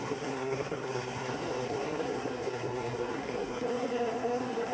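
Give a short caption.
Motorcycle engine running at cruising speed, heard from on the moving bike, over steady wind and road noise.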